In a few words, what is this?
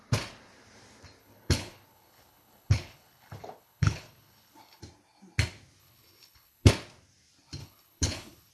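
rolling pin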